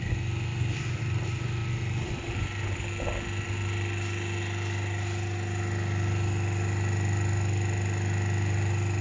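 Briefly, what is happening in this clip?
DC motor and its coupled DC generator running steadily at about 1500 rpm.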